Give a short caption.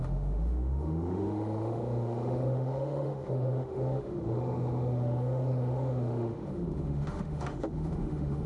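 Toyota off-road competition 4x4's engine, heard from inside the cab, revving up and down repeatedly as it is driven over a trial course.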